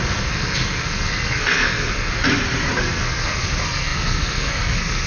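Steady hiss with two short scraping noises, about one and a half and two seconds in, as the stuck oil pan of a Toyota automatic transmission is pried and worked loose by hand.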